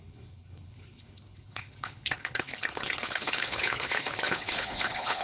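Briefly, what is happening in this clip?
Spectators clapping: a few scattered claps.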